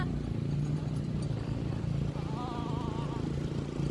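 Motorcycle engine running steadily while riding, heard as a continuous low drone, with wind rumble on the microphone.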